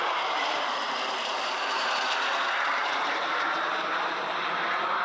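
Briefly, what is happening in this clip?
A formation of Aero L-39 Albatros jet trainers passing overhead, their turbofan engines making a loud, steady jet noise.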